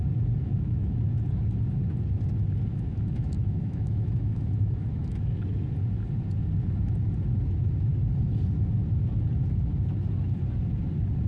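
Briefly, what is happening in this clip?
Cabin noise of a Boeing 777-300ER on approach: a steady, loud low rumble of its engines and the airflow around the airliner, heard from inside the cabin, with a few faint steady tones above it.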